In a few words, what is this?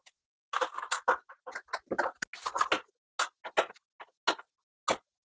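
hand tools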